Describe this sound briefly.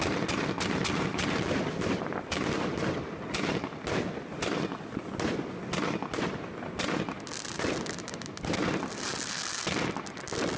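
Evolution Fireworks 'The Golden Age' 160-shot cake firing in rapid succession.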